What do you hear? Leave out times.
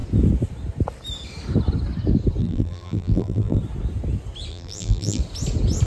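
A small songbird singing two phrases of four or five quick, high, descending whistles.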